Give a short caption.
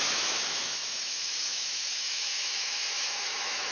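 High-pressure compressed air hissing out of the Air Venturi compressor's open bleed valve as the system is purged after shutdown.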